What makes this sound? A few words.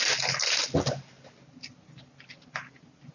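card pack wrapper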